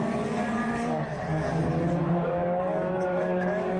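Several race cars' engines running hard on a circuit, overlapping engine notes rising and falling as the cars accelerate and lift off.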